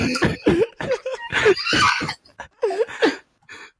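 A person coughing and making short wordless vocal noises, a quick run of bursts that stops shortly before the end.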